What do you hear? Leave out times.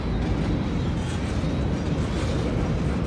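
Double-stack intermodal container freight train rolling past, a steady low rumble of wheels on rails.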